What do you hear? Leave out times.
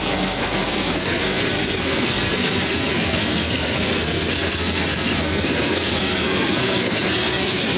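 Diesel freight locomotive air horn sounding a series of blasts as the train approaches.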